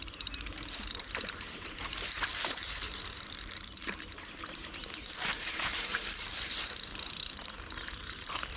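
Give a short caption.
Spinning reel being cranked on an ultralight rod, its gears whirring steadily as line is wound in, with small clicks from handling the reel.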